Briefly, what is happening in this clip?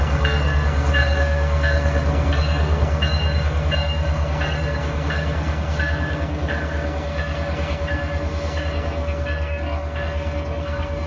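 Canadian Pacific diesel locomotive passing slowly.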